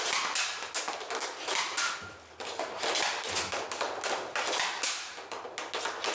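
Hockey sticks shooting pucks off a plastic shooting pad, with pucks hitting the goal: a rapid, irregular series of sharp cracks and clacks, several a second.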